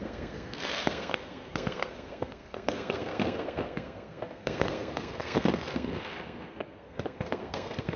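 Fireworks going off: a continuous stream of overlapping bangs and sharp pops with no pause, loudest around five and a half seconds in.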